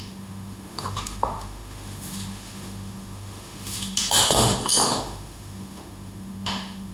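A few light clinks and clicks of small hard parts and a hand tool being handled at a laser machine's filter housing, with a louder cluster of clinks just past the middle. A faint steady low hum runs underneath.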